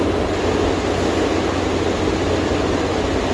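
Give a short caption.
Steady room noise from ceiling fans running, with a low rumble underneath that rises and falls.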